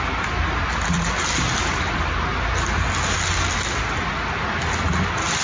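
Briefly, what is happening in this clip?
Thin plastic bag rustling and crinkling in several short bursts as hands work in it, over a faint steady background hiss.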